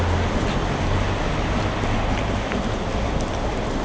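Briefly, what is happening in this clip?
Wind buffeting a handheld camera microphone, an uneven low rumble over a steady outdoor hiss.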